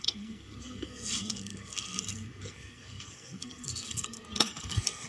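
Light handling noises: scattered small clicks and taps with faint rustling, over a faint low hum.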